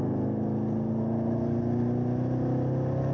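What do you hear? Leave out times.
2017 Camaro SS 1LE's 6.2-litre V8 under hard acceleration, heard from inside the cabin, its pitch rising as the revs climb.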